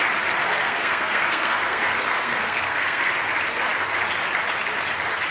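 Audience applauding: steady clapping that eases off a little near the end.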